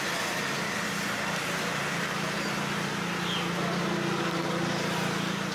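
Steady outdoor background noise: a low hum under an even hiss, with a couple of short bird chirps, one near the middle and one near the end.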